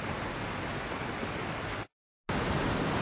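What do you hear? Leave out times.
Big Niagara Falls: whitewater pouring over granite ledges, a steady rushing of water.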